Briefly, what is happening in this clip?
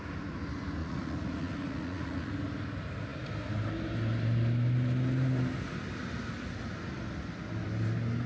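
Motor vehicle engines in passing traffic.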